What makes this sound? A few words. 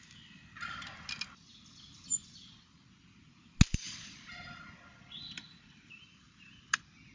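rifle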